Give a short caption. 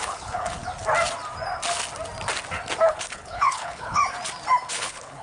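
Boar-hunting dogs yelping and barking, many short high calls overlapping one another.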